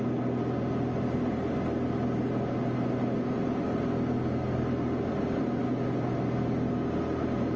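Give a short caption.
Cessna 421's twin piston engines, geared and turbocharged Continental six-cylinders, running steadily in flight, heard from inside the cabin as a loud, even drone with a few held tones.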